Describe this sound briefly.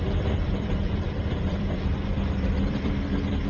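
Porsche 917's air-cooled flat-twelve racing engine idling steadily, its horizontal cooling fan spinning.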